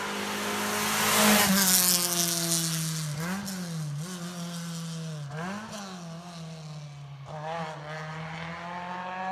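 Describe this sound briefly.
Rally car engine running hard on a special stage.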